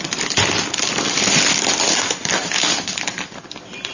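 Dry crinkling and rustling, a quick run of small crackles that dies down about three seconds in.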